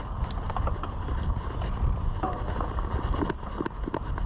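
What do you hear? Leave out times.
Mountain bike ridden along a dirt trail: steady rushing wind and tyre noise, broken by frequent short clicks, knocks and rattles from the bike over bumps.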